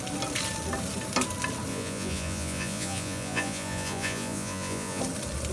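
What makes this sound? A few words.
frying sausage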